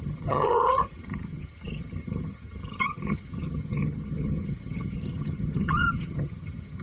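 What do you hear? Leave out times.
A litter of young British Shorthair kittens purring softly as they sleep in a heap.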